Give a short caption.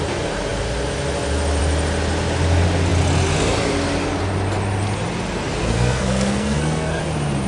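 City street traffic: car engines running.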